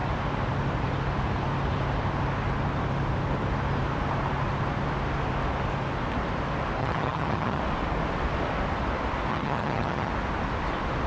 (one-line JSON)
{"title": "bulwar Xawerego Dunikowskiego, Wrocław, Polska - Riverside Afternoon Near the Bridge", "date": "2021-07-20 15:00:00", "description": "Windy Tuesday afternoon. Recorded with Sony PCM D100 on a Rycote suspension and Manfrotto Pixi mini tripod. In addition to the standard Sony windscreen, I have used Rycote Baby Ball Gag, but still, some wind has gone through.", "latitude": "51.11", "longitude": "17.05", "altitude": "121", "timezone": "Europe/Warsaw"}